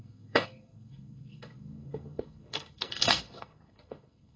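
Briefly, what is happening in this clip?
Plastic clicks and knocks as the OPC drum is lifted out of a Kyocera DK-150 imaging unit and the empty plastic drum housing is handled.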